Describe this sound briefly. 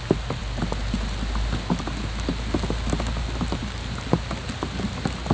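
Steady rain falling, with a dense scatter of irregular raindrop taps close by.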